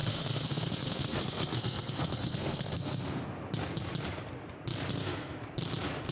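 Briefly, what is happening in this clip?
Aerial fireworks going off in a rapid, nearly continuous barrage of bangs and crackles.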